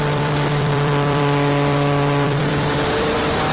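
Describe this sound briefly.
Onboard sound of an E-flite P-51 Mustang radio-control model in flight: its electric motor and propeller hum under a heavy rush of air on the microphone.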